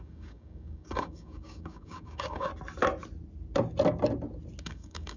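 Small plastic clicks and taps from handling a plastic lip gloss tube, with one sharp click about three seconds in and a cluster of handling taps just after it. Light clicks near the end as the tube's cap and wand are pulled off.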